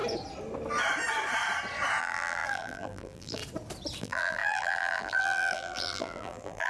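Gamecock roosters crowing: three long crows one after another.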